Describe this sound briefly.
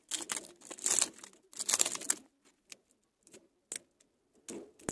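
Yellow insulating tape being torn and cut off a small transformer's coil, a faint crinkling and tearing in short, irregular bursts.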